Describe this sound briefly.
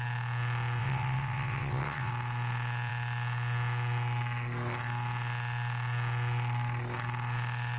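Twin engines and propellers of a Piper PA-31-350 Navajo Chieftain droning steadily in flight, heard inside the cockpit, with a deep steady hum from the propellers. The sound is coarse and buzzy from the camera mount vibrating.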